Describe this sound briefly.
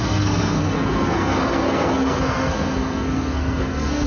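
Amtrak passenger train passing close by: a steady rumble of wheels on rail.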